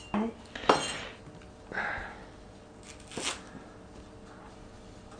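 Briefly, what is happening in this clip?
Chinese cleaver on a wooden cutting board: a few scattered knocks and scrapes.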